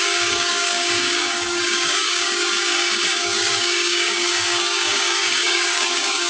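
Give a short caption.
A steady machine whir with a hiss and several constant tones that hold without change, and faint scattered low thumps underneath.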